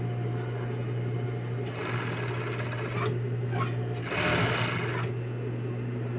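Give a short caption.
Industrial overlock sewing machine running: a steady low motor hum under repeated bursts of fast stitching as fabric is fed through.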